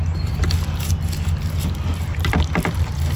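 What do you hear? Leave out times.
Fillet knife cutting and scraping along a northern pike's bones on a plastic cutting board.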